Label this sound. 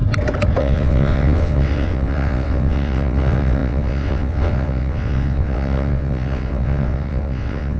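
wind noise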